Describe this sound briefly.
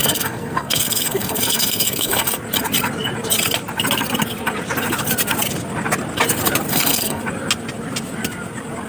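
A knife shaving and scraping thin bamboo strips by hand, an uneven scratching broken by a few sharp taps of the blade on a wooden block.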